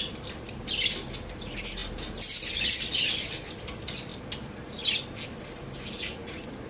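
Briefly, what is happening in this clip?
Budgerigars chirping and chattering: quick, irregular runs of short, high calls that come and go without a break.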